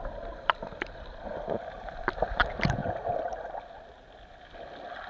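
Muffled sea water heard with the microphone under the surface: a low watery rush with scattered faint clicks and knocks, busiest around two and a half seconds in and dying down for a moment after.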